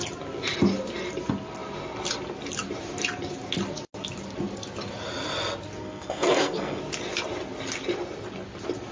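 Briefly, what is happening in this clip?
Close-miked wet eating sounds: fingers mashing rice and dal on a plate and mouthfuls being chewed, with many small wet clicks and a few louder squelches spread through.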